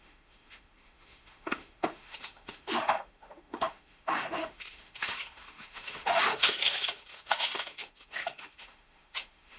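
Packaging being handled and opened: an uneven run of crinkling, rustling bursts, some short and sharp, some longer, starting about two seconds in and dying away near the end.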